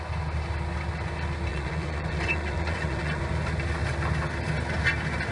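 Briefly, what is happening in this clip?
John Deere tractor engine running steadily as it pulls a disc harrow through tilled soil, with a low, even hum.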